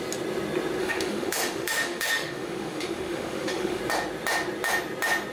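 Hand hammer striking red-hot 80CrV2 steel on an anvil, about two blows a second with a short lull midway, each blow with a brief ring from the anvil. These are the first blows forging in the tip of a knife blade, struck at an angle on the corners of the bar.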